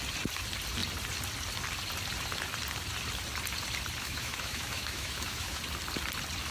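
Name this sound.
rain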